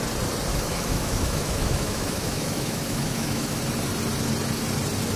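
Machinery running: a steady hiss with a low hum underneath.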